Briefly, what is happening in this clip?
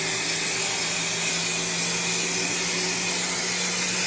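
Aerosol can of Rust-Oleum LeakSeal spraying liquid rubber sealant in one long, steady hiss.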